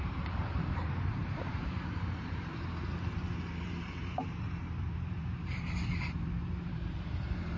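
Steady low mechanical hum, like an idling engine or machine, with one short click about four and a half seconds in.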